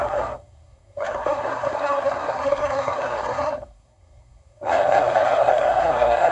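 Excalibur Phantom Force chess computer's under-board motorised magnet carriage running as it drags a captured piece off the board. The motor runs in three spells, stopping twice briefly, and the last spell is the loudest.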